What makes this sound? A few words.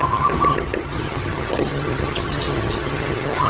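bird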